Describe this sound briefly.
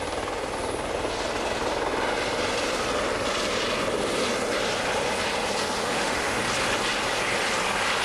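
Eurocopter EC130B4 helicopter hovering low: rotor noise with the turbine's thin, steady high whine.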